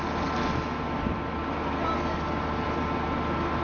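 Dive boat's machinery running with a steady, unchanging hum, under a constant hiss of water seething at the surface where swarms of small fish feed in the boat's lights.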